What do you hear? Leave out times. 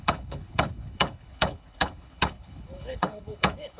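A hammer driving nails into wooden boards.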